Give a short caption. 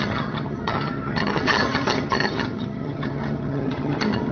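Metal clinks and clicks of a spanner on the bolts of an electric water heater's heating-element flange, a handful of sharp taps scattered through.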